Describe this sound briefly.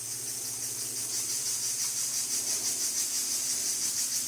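Steady forest ambience: a high, slightly pulsing insect-like drone and hiss over a low steady hum, with a few faint short chirps.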